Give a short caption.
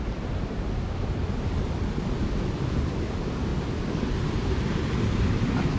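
Wind rumbling on the microphone.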